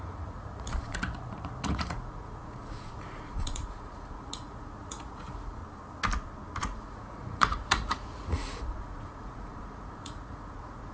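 Irregular clicks and taps of a computer keyboard and mouse, several in quick pairs, over a faint steady hum.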